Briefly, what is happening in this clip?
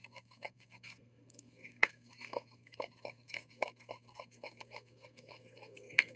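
Close-up biting and chewing of green wet chalk paste: a dense, irregular run of crisp crunches and wet clicks, with a few louder bites standing out.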